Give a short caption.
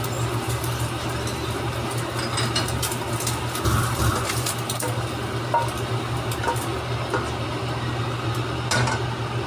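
Dishes and cooking utensils clinking and knocking now and then over a steady low hum.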